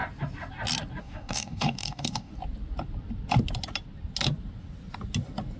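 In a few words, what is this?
ratchet wrench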